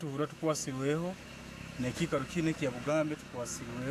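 A man speaking in short phrases, with a steady engine hum underneath from an idling vehicle, heard between his words.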